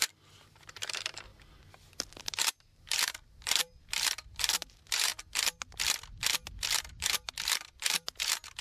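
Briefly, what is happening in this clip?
Maverick 88 pump-action 12-gauge shotgun being racked again and again to cycle mini-shell slugs out of the magazine unfired: quick runs of sharp clacks, with two short lulls, about a fifth and half way through. Without the adapter the short slugs do not cycle fully reliably.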